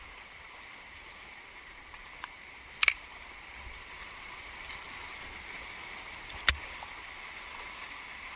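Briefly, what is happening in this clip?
Fast, flood-high river water rushing and splashing around a whitewater kayak as it paddles down into a wave train, the rush growing a little louder as it goes.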